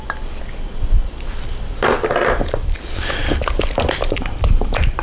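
Sour cream being scooped from its tub into a glass bowl of cream cheese: a short ringing clink at the start, then soft scraping and plopping. Toward the end a utensil stirring the soft mixture taps against the glass bowl in quick, irregular clicks.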